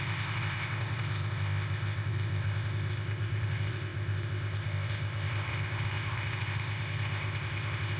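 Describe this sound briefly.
A Big Stik 60 model plane's nitro glow engine heard from on board, running at a steady high throttle.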